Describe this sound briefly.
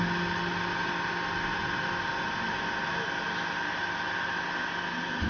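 YAN28 hydraulic deep-drawing press running, its hydraulic system giving a steady whine and hum as the slide travels back up after a forming stroke.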